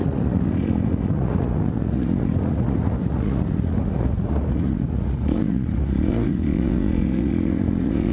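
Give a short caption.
250cc four-stroke single-cylinder motocross bike ridden hard on a dirt trail, the engine heard close up as it revs up and down through the gears.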